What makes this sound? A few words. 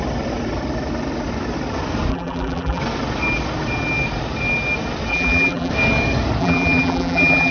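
truck engine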